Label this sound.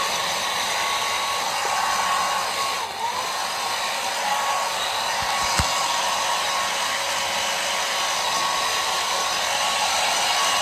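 hair dryer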